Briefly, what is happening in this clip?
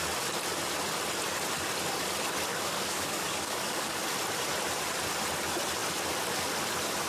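Steady rush of flowing stream water.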